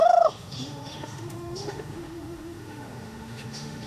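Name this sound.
rooster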